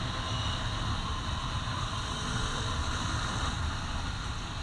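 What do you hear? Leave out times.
Yamaha WR250R dual-sport motorcycle under way: its single-cylinder engine running over a steady low rumble.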